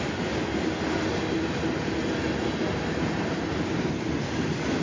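Freight cars of a passing manifest train (covered hoppers, a tank car and a boxcar) rolling by on the near track: a steady, loud rumble of steel wheels on rail.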